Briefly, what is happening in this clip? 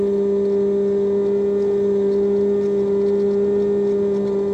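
Electric motor and pusher propeller of a Multiplex EasyStar model plane running steadily in flight.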